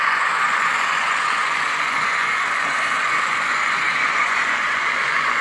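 Sound-fitted N gauge model diesel locomotives, class 50s and a class 47 on Zimo sound decoders, playing recorded diesel engine sound through their tiny onboard speakers: a steady, even engine drone with little bass.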